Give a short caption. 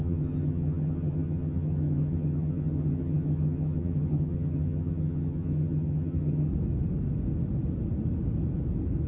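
Steady rumble of engine and airflow noise inside a jet airliner's cabin on approach to landing, with flaps extended.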